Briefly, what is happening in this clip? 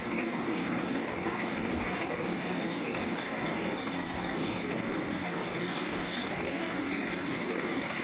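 Marion Model 21 electric shovel's motor-generator set running: a steady electric hum over continuous mechanical running noise, unchanged throughout.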